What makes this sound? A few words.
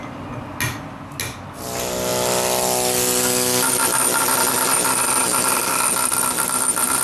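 stone chisel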